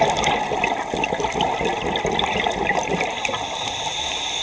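Underwater sound picked up by a dive camera: a rushing, bubbling water noise, stronger for the first three seconds and then easing off.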